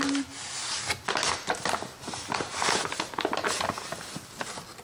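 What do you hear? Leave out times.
Rustling of a paper flour bag and a measuring cup scooping and scraping through the flour, a dense run of small crackles and clicks.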